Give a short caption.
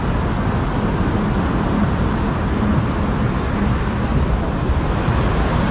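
Road traffic.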